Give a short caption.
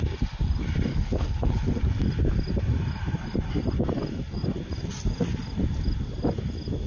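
Wind buffeting the microphone in irregular gusts, a low rumble that rises and falls throughout.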